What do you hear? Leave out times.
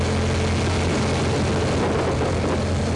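A side-by-side utility vehicle's engine running steadily while the vehicle drives, loud and close.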